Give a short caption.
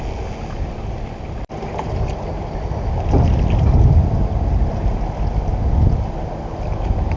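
Water sloshing around a float tube, with wind rumbling on the microphone; the low wash swells louder a few times.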